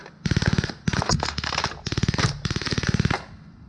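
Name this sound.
pellet gun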